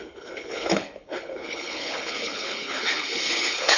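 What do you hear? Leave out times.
A food dish being pushed across a tiled floor by a puppy's nose: continuous scraping and clattering in stretches with short breaks, and a few sharp knocks.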